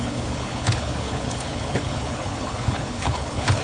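Computer keyboard keystrokes and mouse clicks: about five sharp clicks at irregular intervals, the loudest about a second in, over a steady low hum.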